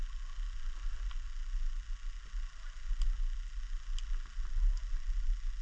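Low, uneven rumble on the microphone over a steady hiss, with a few faint light clicks.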